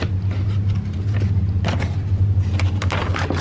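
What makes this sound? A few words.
paper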